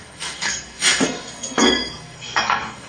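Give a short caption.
Irregular metal clanks and scrapes as the steel cylinders of a homemade wood-gasifier burner are handled at their flanged joint. There are about eight of them.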